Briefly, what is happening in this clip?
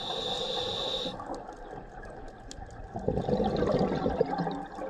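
Scuba diver breathing through a regulator underwater: short hissing inhalations alternating with longer rushes of exhaled bubbles.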